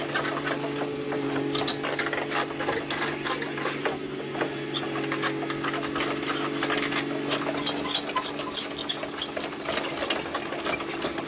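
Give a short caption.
Tracked excavator crawling slowly over a rubber speed bump: its engine runs steadily while the steel track links keep up a dense, irregular clicking and clatter.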